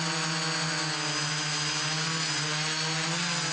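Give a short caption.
iDEAFLY IFLY-4S drone's electric motors and propellers buzzing steadily in flight, heard from on board, with the pitch wavering slightly.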